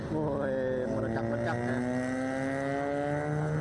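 A vehicle engine accelerating: its note dips briefly, then climbs steadily in pitch for about three seconds and cuts off just before the end, over a low rumble of wind on the microphone.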